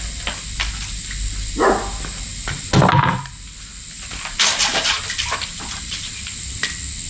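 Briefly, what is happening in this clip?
Blocks of frozen ice knocked out of plastic takeaway containers and dropped into the water of a portable ice bath: a run of plastic clicks and knocks, with two louder splashes.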